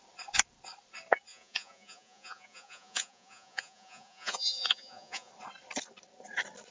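Heat-transfer sheet being peeled off a freshly pressed T-shirt print once it has cooled: faint, irregular crackles and ticks of the film lifting away from the fabric, the sharpest about a second and one and a half seconds in.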